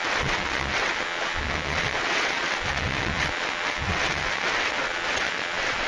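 Steady rush of falling water, as from a waterfall in the pothole, with irregular low buffeting on the microphone.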